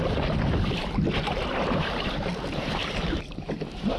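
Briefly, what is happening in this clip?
Sea water splashing and lapping against a kayak's hull as it is paddled, with wind buffeting the microphone.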